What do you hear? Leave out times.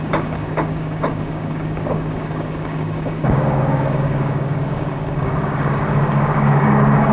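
A handful of sharp metallic clanks from a crew handling a towed field gun, over a steady low hum.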